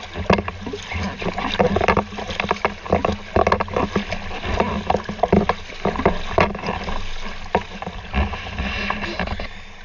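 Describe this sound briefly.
Kayak paddling.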